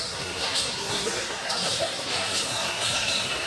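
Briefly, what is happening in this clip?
Basketball game in a large gym: a ball bouncing on the hardwood court, sneakers and chatter from players and spectators echoing throughout.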